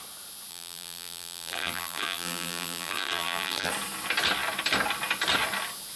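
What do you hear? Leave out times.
Keyway being cut by hand in a cast iron gear's bore on a lathe: the saddle is cranked back and forth so the slotting tool scrapes through the bore, a couple of thou per cut.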